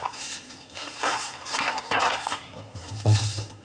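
Sheets of a printed paper being leafed through and handled, with a few brief rustles.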